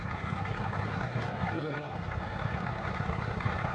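Mercedes-AMG GT's twin-turbo V8 idling at the exhaust with a steady low burble.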